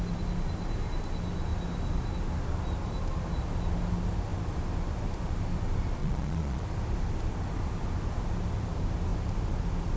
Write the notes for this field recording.
World Listening Day. There is a steady background noise of distant traffic and then you can hear ravens, a magpie, a blue wren, a magpie lark, crested pigeons flying - and one of my chickens.